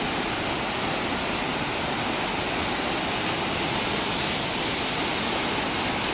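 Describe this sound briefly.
Nakhu River in flood: a wide, muddy torrent of floodwater rushing steadily and loudly.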